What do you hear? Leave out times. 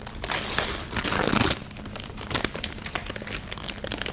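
Gift wrapping paper crinkling and tearing as a present is unwrapped by hand: irregular rustles with several louder rips.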